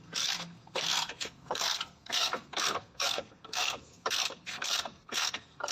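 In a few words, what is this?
ratchet wrench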